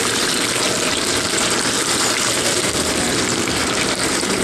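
Thin sauce simmering and sizzling in a nonstick frying pan on a gas burner, stirred with a silicone ladle: a steady bubbling hiss.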